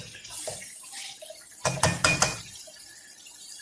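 A metal spoon stirring and scraping thick masala and chicken in a metal kadai while it is fried down, with a few sharp metal clinks of the spoon against the pan about two seconds in, then only faint pan noise.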